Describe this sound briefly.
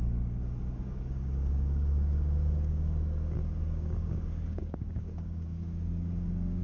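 Engine of a UAZ 452-family van (Bukhanka) heard from inside the cab while driving.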